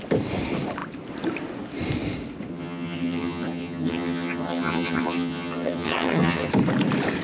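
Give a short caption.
Kayak paddle strokes: the blades dip and splash in lake water in an uneven rhythm, with several sudden louder hits.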